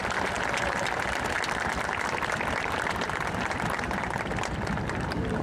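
Large audience applauding, a dense patter of many hands clapping that eases slightly near the end.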